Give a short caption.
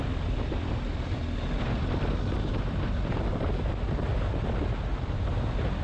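Steady wind noise on the microphone of a moving BMW R1250GS adventure motorcycle, with the bike's boxer-twin engine running underneath.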